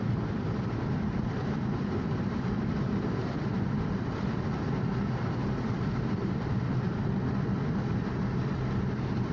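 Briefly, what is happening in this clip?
Steady drone of a car driving along a motorway, heard from inside the cabin: a constant deep mix of tyre and engine noise that stays even throughout.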